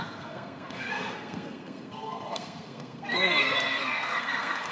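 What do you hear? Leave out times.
Indoor volleyball rally in a large hall.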